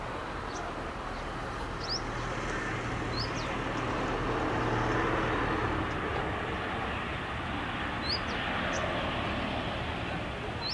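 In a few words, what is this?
jet engine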